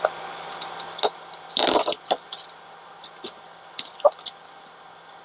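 Thick steel wire from a coil being handled and gripped with pliers while a hook is bent into its end: scattered metallic clicks and light rattles, the loudest a short rattling clatter about one and a half seconds in.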